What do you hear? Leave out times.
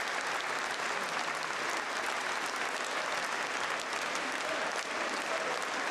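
A large audience applauding steadily and without a break at the close of a speech.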